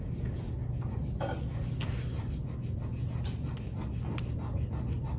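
Pencil scratching on paper in short strokes as lines are drawn, over a steady low hum.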